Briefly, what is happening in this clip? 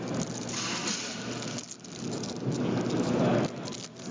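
Trading card packs being torn open and handled: wrappers crinkling and rustling, with many small clicks and scrapes of cards, broken by a few brief pauses.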